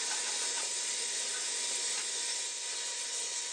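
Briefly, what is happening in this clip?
Oxy-acetylene torch flame hissing steadily.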